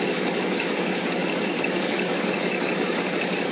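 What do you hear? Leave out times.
Steady drone of heavy machinery running nonstop, with a constant hum under it and no change in level.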